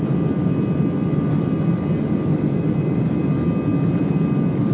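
Airbus A320's jet engines running steadily, heard from inside the passenger cabin: an even low rumble with a few thin, steady whine tones above it.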